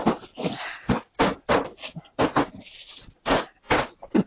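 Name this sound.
knocks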